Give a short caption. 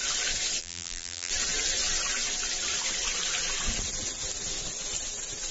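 Waterfall rushing over boulders.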